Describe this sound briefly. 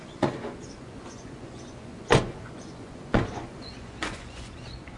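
Car doors being handled and shut.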